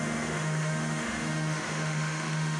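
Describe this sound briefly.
Handheld percussion massage gun running steadily while pressed against a person's back, its motor giving a buzzing hum.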